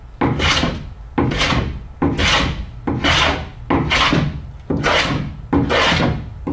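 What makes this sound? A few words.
hand plane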